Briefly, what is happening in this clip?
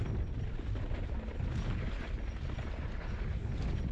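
Heavy wind buffeting on the camera microphone of a mountain bike riding fast down a dirt trail.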